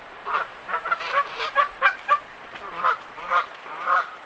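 Canada geese honking in a rapid series of short calls, about three a second, spacing out slightly toward the end, during a confrontation between geese guarding a gosling.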